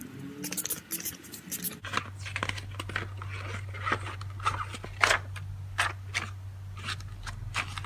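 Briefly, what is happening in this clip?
Light scattered clicks and taps while makeup is put on. After a cut, paper rustling and clicks as the pages of a spiral-bound planner are handled and turned, over a steady low hum.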